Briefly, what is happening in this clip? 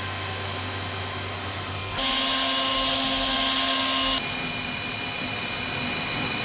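CNC machine drilling through holes with a 5 mm solid carbide drill under flood coolant: a steady high-pitched spindle whine over coolant hiss.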